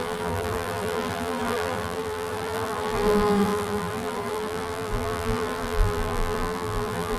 Langel, Köln, Deutschland - Bienen im März / Bees in march
20 ° C, in den Sonnenstundenfliegen fliegen die Bienen jetzt in großen Mengen aus. Sie finden sehr viel Pollen. Die erste große Menge Nektar werden die Bienen mit der Salweidenblüte finden.
Der Recorder lag direkt unter dem Einflugloch. Manche Bienen bleiben kurz im Windfell hängen.
20 ° C (68 F).
In the sun hours, the bees now fly in large quantities. They will find a lot of pollen. The first large quantity of nectar the bees will find in the flower of the goat willow.
The recorder was placed directly below the entrance hole. Some bees remain short hanging in the wind coat.